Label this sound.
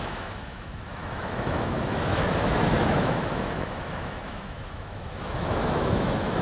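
sea waves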